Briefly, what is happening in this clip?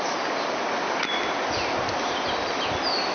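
Outdoor ambience of small birds chirping again and again in short, high calls over a steady hiss.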